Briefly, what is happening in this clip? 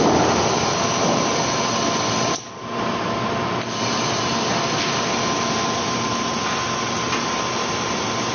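Bryant high-speed spindle running on the test bench during its final run-off test.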